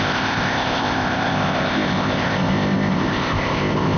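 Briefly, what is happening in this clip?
Diesel train engines running steadily, their low hum stepping up and down in pitch several times.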